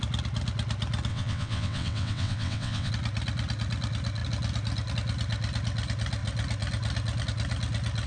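Custom Harley-Davidson V-twin chopper engine idling, a steady, even run of low firing pulses.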